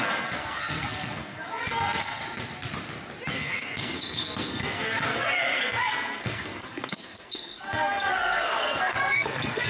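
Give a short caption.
A basketball bouncing on a hardwood gym floor during play, mixed with indistinct shouting from players and onlookers in a large, echoing gym.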